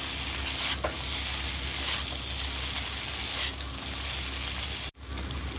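Chow mein with vegetables sizzling in a pan over a high flame, with a steady low hum beneath. The sound drops out for an instant about four and a half seconds in.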